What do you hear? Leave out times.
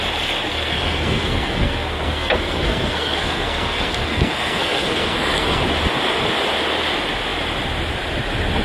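Wind buffeting the microphone over a choppy sea, a steady rushing wash with a low rumble underneath.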